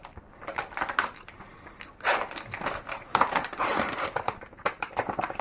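A clear plastic sandwich wedge pack crinkling and crackling as its peel-off film is pulled open and the pack is handled. The sound is a run of irregular clicks and rustles, busiest around the middle.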